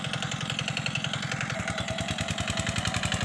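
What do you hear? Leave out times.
A two-wheel hand tractor's single-cylinder diesel engine runs steadily under load as it plows flooded paddy mud.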